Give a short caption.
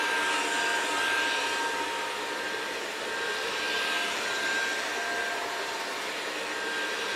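Neatsvor robot vacuum cleaner running: a steady whir with a thin, high, steady whine.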